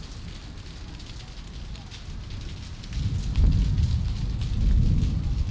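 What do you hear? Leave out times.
Thunderstorm: rain falling steadily.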